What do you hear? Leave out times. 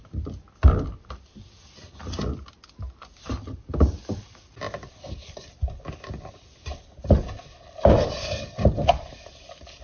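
Hands kneading and squeezing a crumbly hazelnut-and-almond-flour cookie dough in a ceramic bowl: irregular soft thumps and rubbing squishes, with a few sharper knocks.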